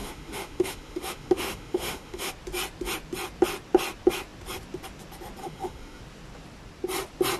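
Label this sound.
pencil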